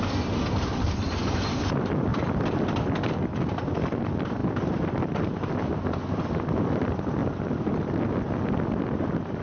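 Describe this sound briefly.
TU4 narrow-gauge diesel locomotive under way, heard from its cab: the V12 diesel running steadily under the rattle and irregular clicks of the wheels on the track.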